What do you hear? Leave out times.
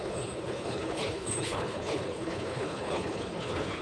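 Passenger train running at speed, heard from a coach vestibule: a steady rumble of wheels on rail.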